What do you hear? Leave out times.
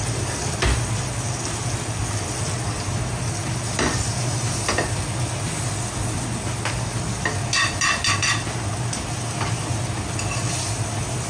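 Filet mignon frying in foaming butter in a stainless frying pan.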